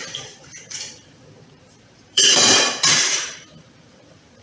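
Glass bowl scraping and clinking against a stainless steel mixing bowl as chopped steamed broccoli is tipped and scraped out of it: two loud scrapes about half a second apart, a little past the middle.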